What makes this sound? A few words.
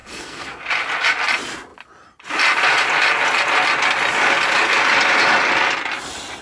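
hazelnuts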